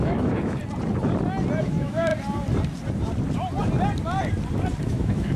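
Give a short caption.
Wind buffeting the camera microphone in a loud, steady rumble.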